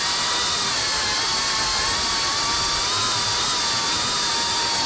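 FPV quadcopter's brushless motors whining, a steady high-pitched drone over rushing air, the pitch wavering slightly with throttle and dipping a little near the end.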